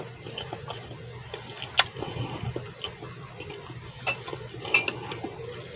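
A person chewing food with mouth closed, with quiet mouth sounds and several sharp clicks: one about one and a half seconds in and a few more in the second half.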